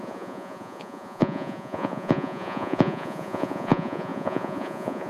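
Four sharp cracks, about a second apart, over a faint outdoor hiss.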